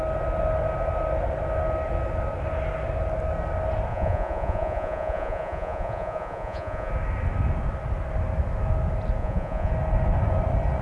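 Steady whine from a parked Boeing 767 and the ground equipment serving it on the apron, sitting over a low rumble. The rumble grows louder in the second half.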